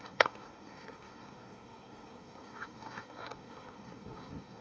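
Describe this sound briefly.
Auxiliary side handle being worked onto the front collar of an 18-volt cordless hammer drill: a scatter of short clicks, scrapes and knocks from plastic and metal parts.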